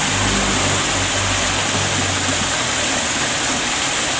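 Small rocky stream: a steady rush of water trickling and splashing over stones.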